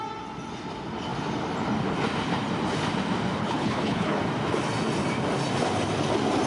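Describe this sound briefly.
Two long blasts of a diesel locomotive's multi-tone horn.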